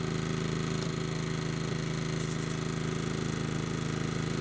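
Westinghouse WH2400i inverter generator running steadily with no load, an even engine hum.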